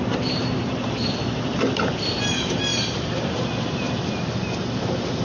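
Birds chirping in the background over a low steady hum, with one small click about one and a half seconds in.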